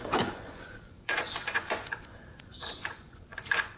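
Light metallic clicks and taps as the VANOS filter plug is handled and threaded by hand into the VANOS unit of a BMW S54 engine: a few sharp clicks, the loudest about two seconds in and near the end.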